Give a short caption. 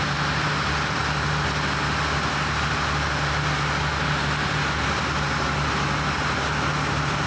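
A boat's engine running at a steady cruising drone, under the rush of water from the hull's wake.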